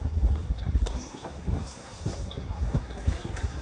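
Footsteps and the rustle and knocks of a handheld phone being carried while walking, with a low rumble of wind on the microphone.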